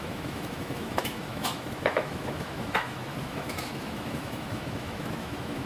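Steady whooshing of a kitchen ventilation fan, with about six sharp knocks and clinks of utensils and cookware between about one and three and a half seconds in.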